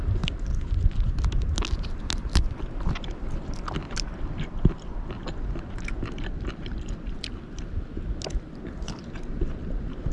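A piece of shell scraping and clicking against the inside of a shell bowl as its soft contents are scooped out. The clicks come irregularly, many to the second, over a low rumble of wind on the microphone.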